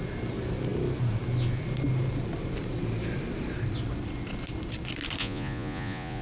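Small handling clicks as double-sided tape and a cutting tool are worked on a tabletop: one sharp click about two-thirds of the way through, then a quick cluster of clicks, over a faint low hum.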